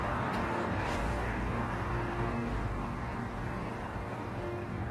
University, Windsor, ON, Canada - Under Ambassador Bridge
Transport sounds from underneath Windsor's Ambassador Bridge.
24 October 2015